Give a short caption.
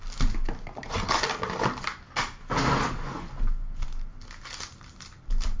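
Bowman Chrome baseball card box being unpacked: irregular crinkling and rustling of the wrapped card packs and box packaging as they are lifted out and stacked.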